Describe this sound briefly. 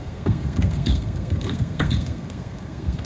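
Continuous typing on a 2007 Apple Aluminum keyboard with numeric keypad (A1243), its low-profile scissor-switch keys giving quick, soft clicks in irregular runs, with a few sharper strokes standing out.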